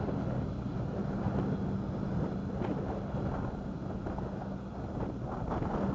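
Push boat's twin John Deere 6081 diesel engines running under way, a steady low drone heard through heavy wind noise on the microphone.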